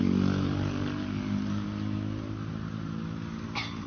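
An engine running steadily, its even hum slowly fading, with a single sharp click near the end.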